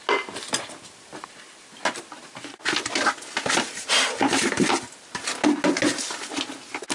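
Footsteps on wooden porch boards with irregular knocking and clattering as a bucket is picked up and handled by its handle, busiest in the middle.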